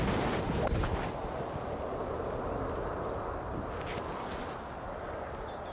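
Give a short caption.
Wind buffeting the microphone on an open golf tee, with a golf club (a three wood) striking a teed ball.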